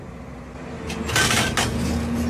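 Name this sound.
excavator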